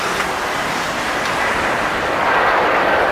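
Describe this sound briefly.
Airbus A320 jet airliner on landing approach, its twin jet engines passing by.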